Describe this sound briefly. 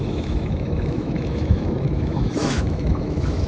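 Low, buffeting wind rumble on the microphone in an open boat on the water.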